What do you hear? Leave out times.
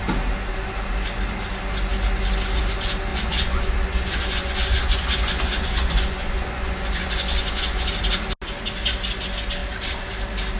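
Mini Pupper robot dog's small servos and feet working as it walks and moves.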